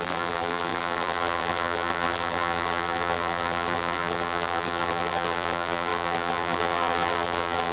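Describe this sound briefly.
TU4 narrow-gauge diesel locomotive approaching slowly, its engine running with a steady whine that grows louder throughout.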